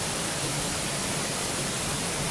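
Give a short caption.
Waterfall pouring into a pool, heard from close behind the falling water under a rock overhang: a steady, unbroken rush.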